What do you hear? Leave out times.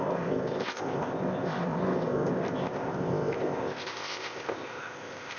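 Ship-launched Tomahawk cruise missile firing.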